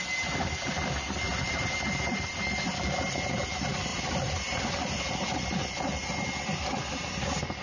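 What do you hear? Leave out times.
Handheld vacuum cleaner running steadily with a high motor whine, sucking up water beads that clatter through its nozzle.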